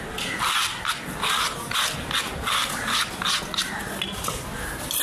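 A large fish-cutting knife is scraped again and again across a wet wooden chopping block, about two to three scraping strokes a second.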